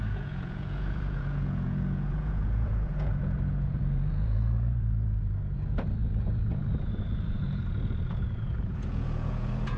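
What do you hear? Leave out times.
Petrol 80 Series Land Cruiser's 1FZ-FE 4.5-litre straight-six running at low revs as the truck crawls slowly off-road, its pitch drifting gently up and down. A few sharp knocks punctuate it.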